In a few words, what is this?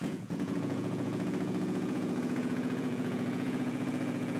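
motorcycle engine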